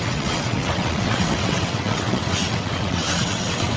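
Freight train wagons rolling over the rails: a steady rumble of wheels with a high wheel squeal that comes and goes as the cars take the curve.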